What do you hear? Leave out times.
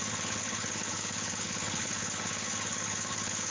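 The engine of an outrigger fishing boat (bangka) running steadily, an even, rapid chugging that does not change.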